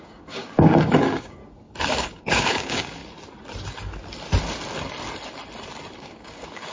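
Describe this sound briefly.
Plastic bread-bun bag crinkling and rustling as the buns are handled.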